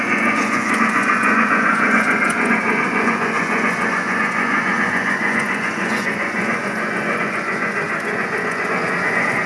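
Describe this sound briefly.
O gauge model train running on the layout's track: a steady, noisy running sound with no clear beat, swelling and easing slightly.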